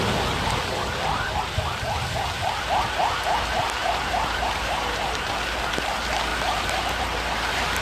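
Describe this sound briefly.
Steady hiss of rain falling on garden foliage.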